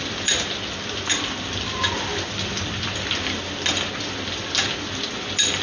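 A spoon clinking against a small steel bowl about six times, irregularly, as bajra flour and water are stirred into a smooth paste, over the steady hiss of a chicken curry boiling in the pot.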